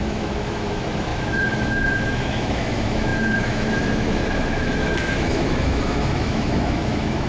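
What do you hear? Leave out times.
A city tram running along street rails with a steady rumble.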